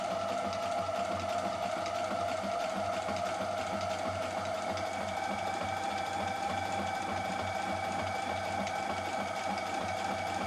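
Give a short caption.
Reliable Barracuda walking-foot sewing machine running under its electric motor, stitching a full-width, full-length zigzag through two layers of fabric.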